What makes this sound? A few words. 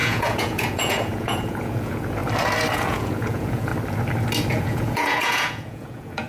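cookware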